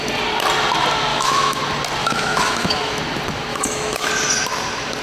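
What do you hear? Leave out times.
Pickleball rally.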